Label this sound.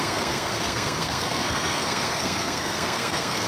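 river rapids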